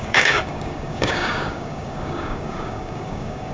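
An XT60 connector being plugged into a LiPo battery: two short clicks about half a second and a second and a quarter in, then a faint hiss. The buck regulator on the lead is wired with reversed polarity, and this plug-in burns it out.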